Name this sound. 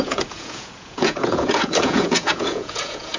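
sewing machine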